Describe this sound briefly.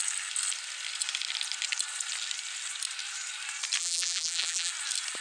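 Scattered sharp clicks and knocks of hand tools and parts as the XZ-axis carriage of a Genmitsu 4040 Pro CNC router is unbolted and removed, over a steady hiss.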